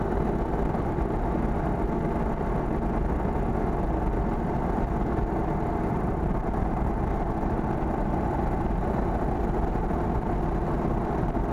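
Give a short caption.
Engine and road noise of a vehicle driving at a steady speed on a paved road, a constant drone heard from inside the vehicle.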